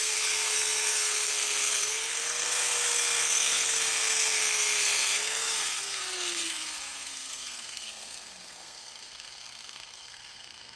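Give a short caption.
Angle grinder with an abrasive disc grinding a TIG weld on a metal steering column tube, running steadily with a hissing grind.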